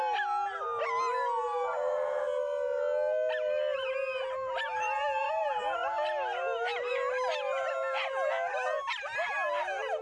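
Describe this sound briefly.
A pack of Indian pariah (desi) dogs howling in chorus: several long, overlapping howls that rise and fall in pitch.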